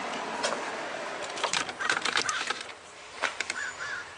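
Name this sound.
hand tools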